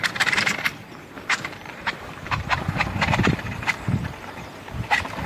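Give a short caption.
Tracked wheelchair driving through snow: its crawler tracks clatter with irregular clicks and knocks over a low rumble.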